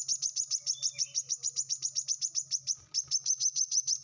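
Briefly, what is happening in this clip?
Male brown-throated sunbird singing.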